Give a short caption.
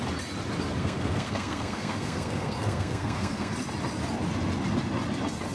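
Freight train tank cars rolling past close by, steel wheels drumming on the rails with a steady clickety-clack over the rail joints.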